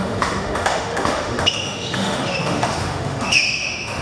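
Table tennis rally: the plastic ball clicks off bats and table about two to three times a second for the first couple of seconds, then the point ends, with voices in the hall behind.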